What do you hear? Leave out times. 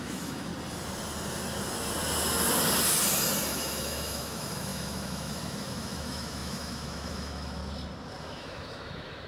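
Intercity 125 accelerating away from the platform: coaches rolling past.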